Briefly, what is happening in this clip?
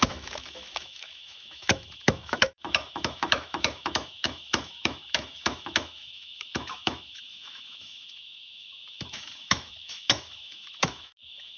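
Bamboo being chopped with a blade.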